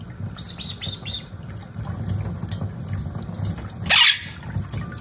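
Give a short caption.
Quaker parrot bathing in a shallow dish under a trickling kitchen faucet: steady running water.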